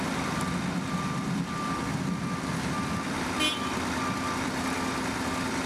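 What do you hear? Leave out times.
Wirtgen W120F cold planer running steadily as it mills asphalt, its engine and cutter noise continuous.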